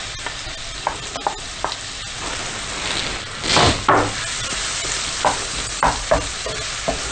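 Chopped red onion sizzling in hot oil and butter in a non-stick pan, with light taps and scrapes of a wooden spatula stirring it. Two louder knocks come about halfway through.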